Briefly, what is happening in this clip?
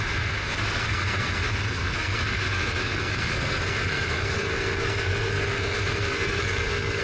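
Motorcycle cruising at steady motorway speed: a steady engine drone under a loud, even rush of wind noise.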